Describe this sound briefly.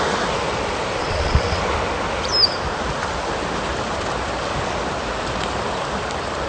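Steady, faint wash of surf and breeze at the shore.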